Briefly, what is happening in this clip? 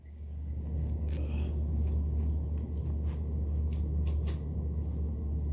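Vintage Otis traction elevator car travelling.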